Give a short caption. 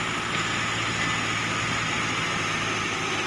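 Heavy diesel engines of a mini excavator and a concrete mixer truck running steadily during loading.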